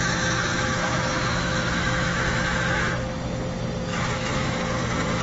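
Small electric motor of a homemade Nerf-blaster sentry turret whirring as the turret pans on its wheel, scanning for intruders. It stops for about a second just past halfway, runs again, then stops shortly before the end, as the scan pauses and reverses.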